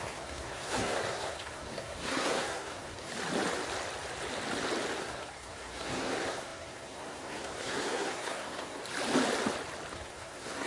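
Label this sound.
waves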